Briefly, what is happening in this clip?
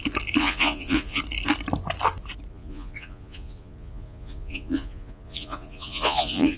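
Close-miked chewing of grilled beef large intestine (daechang): wet, squishy mouth sounds with quick clicks and smacks.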